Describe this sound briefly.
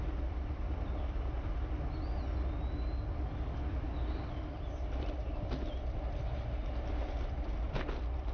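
Steady wind buffeting and road rumble on a GoPro carried on a bicycle while riding.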